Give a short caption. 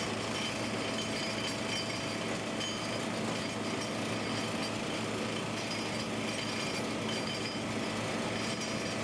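Tracked pipe-laying plow running steadily under load: a constant engine drone with steady tones over mechanical noise.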